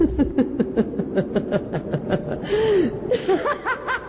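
People laughing in quick, even 'ha-ha' pulses, about five a second, with a longer breathy laugh about three seconds in and a higher-pitched laugh joining near the end.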